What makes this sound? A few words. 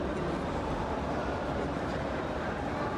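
crowd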